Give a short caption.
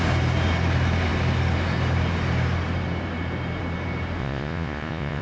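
Rocky Mountaineer passenger train rolling away along the track: a steady low rumble with a faint regular pulsing, fading steadily as the train recedes.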